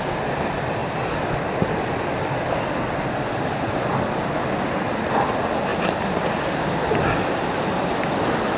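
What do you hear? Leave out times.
Mountain creek cascading over rocks toward the top of a waterfall: a steady rush of water.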